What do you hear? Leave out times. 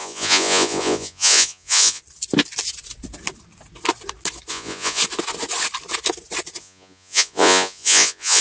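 Cardboard box and stiff card sheets being handled: irregular rustling, scraping and crinkling with sharp taps and clicks.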